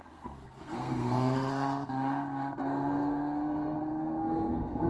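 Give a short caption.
Rally car's engine at full throttle, passing close on a gravel stage.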